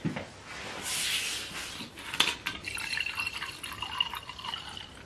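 A glass bottle is opened with a brief hiss and a click, then liquid is poured from it into a drinking glass in a steady stream that gives a high ringing tone as the glass fills.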